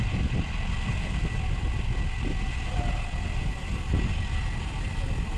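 Wind rushing over a bike-mounted camera's microphone on a fast road-bike descent: a loud, steady rumbling noise with a faint steady high tone.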